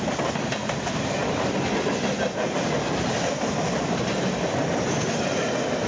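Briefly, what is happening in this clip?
Freight train cars rolling past on the nearest track, a loud steady rumble of steel wheels on rail with repeated clacking over the rail joints.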